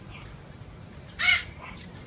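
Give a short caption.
Parrot squawking.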